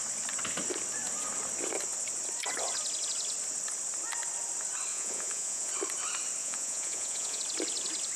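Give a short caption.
Steady high-pitched insect chorus, with a few scattered short knocks and clicks.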